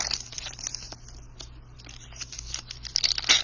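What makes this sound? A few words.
foil wrapper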